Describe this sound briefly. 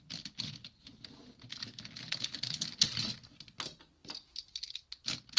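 Hard plastic toy robot parts being handled and fitted together: repeated sharp clicks and clattering, with stretches of plastic rubbing and rustling in between.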